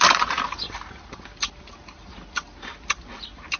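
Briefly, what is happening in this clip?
Crunching and chewing of dry protein tortilla chips in the mouth.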